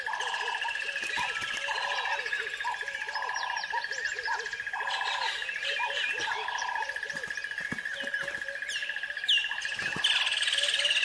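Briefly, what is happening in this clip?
Several birds calling and chirping over a steady high tone.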